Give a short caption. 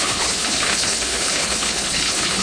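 Shrimp frying in a pan of hot oil: a steady sizzle with fine crackling from the bubbling oil.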